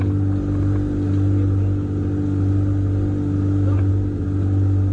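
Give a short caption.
A small engine running at a steady speed, a constant loud droning hum that does not change.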